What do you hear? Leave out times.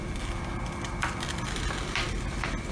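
Protective release paper being peeled back by hand from the adhesive surface of a diamond painting canvas.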